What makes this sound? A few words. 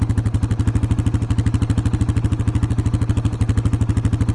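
machine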